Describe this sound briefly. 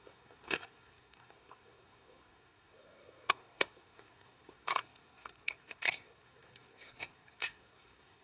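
Old-fashioned hand can opener cutting its way around the rim of a steel food can: irregular sharp clicks and short metal-on-metal scrapes, with a few louder cracks as the blade bites through the tin. It leaves a jagged cut edge.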